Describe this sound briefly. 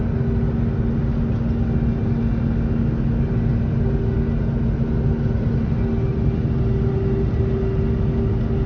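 A vehicle engine running at a steady speed, a constant droning hum that does not change.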